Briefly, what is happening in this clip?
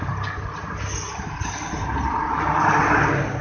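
Road traffic and the running engine of the vehicle carrying the camera, a steady low rumble heard while travelling along a road.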